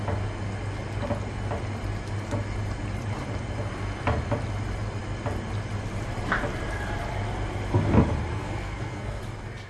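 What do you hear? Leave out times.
A pan of pork adobo simmering, with a steady low rumble under small bubbling pops and the clinks of a utensil against the pan.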